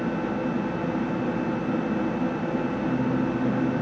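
Water chiller for a CO2 laser tube running with a steady, kind of loud hum: several steady tones over an even noise.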